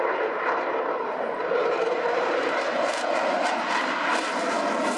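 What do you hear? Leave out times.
Eurofighter Typhoon's twin Eurojet EJ200 turbofans in afterburner during a display pass.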